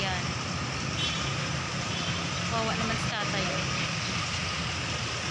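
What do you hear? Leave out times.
Street traffic: a steady low rumble of vehicle engines passing on the road, with a voice heard briefly now and then.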